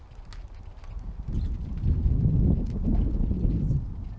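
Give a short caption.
Wind buffeting the microphone.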